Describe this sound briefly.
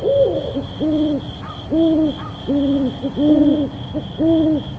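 Owl hooting.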